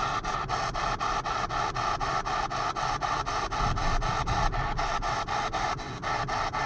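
P-SB7 spirit box radio sweeping the FM/AM bands: a rapid, even chop of static and clipped radio fragments, about five or six bursts a second, through its small speaker. A car's low road rumble runs underneath.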